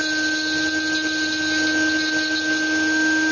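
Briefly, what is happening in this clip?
Small high-speed rotary handpiece running steadily with a burr, a constant whine, as the burr is worked over engraved steel to cut away the background between the scrollwork.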